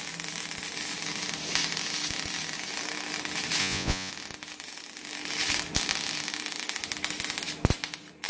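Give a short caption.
MIG welding arc on aluminium from a Retop MIG 250i welder: a steady hissing crackle.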